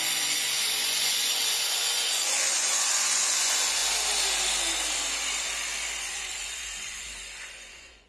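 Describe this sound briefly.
Handheld electric angle grinder with a cutting disc, running steadily as it cuts a groove into brick and mortar; its pitch shifts as the disc bites.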